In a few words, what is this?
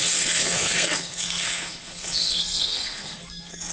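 plastic wrapper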